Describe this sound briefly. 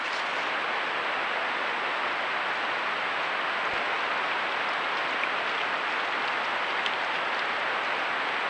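Steady hiss of water picked up by a trail camera's microphone.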